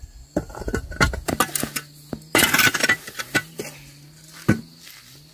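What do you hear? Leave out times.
Scattered knocks and clicks.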